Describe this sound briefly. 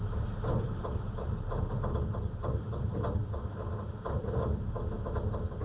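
Heavy rain falling steadily, a dense crackling patter over a constant low rumble, with no change or pause.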